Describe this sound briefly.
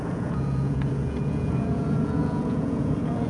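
Car engine and road noise heard from inside a moving car: a steady low drone under an even rush of tyres.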